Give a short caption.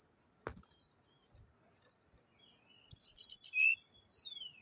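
Brown-chested jungle flycatcher singing.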